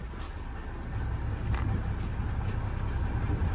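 Boat engine running with a steady low rumble that grows louder about a second in, with a few faint clicks over it.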